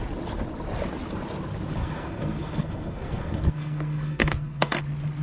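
Wind buffeting the microphone and water rushing past a moving kayak. About three and a half seconds in this gives way to a steady low hum, with two sharp clicks shortly after.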